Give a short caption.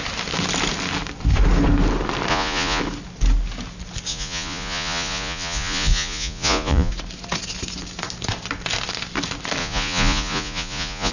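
Flaky blocks of dyed gym chalk being crushed and crumbled by hand: dry, uneven crunching and crackling, with a few heavier dull thumps.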